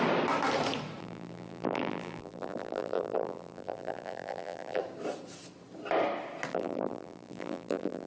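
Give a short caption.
Hardwood blocks and hand tools being handled on a table-saw table: a string of knocks and clatters of wood on wood and on the table.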